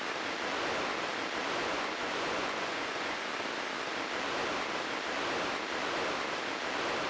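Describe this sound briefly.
Hiss and crackle of a weak FM satellite downlink in a radio receiver.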